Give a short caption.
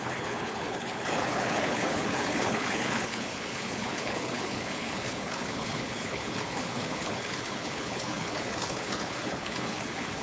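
Several OO gauge model trains running on a layout together: a steady rattle of small wheels on track, with frequent small clicks over the rail joints.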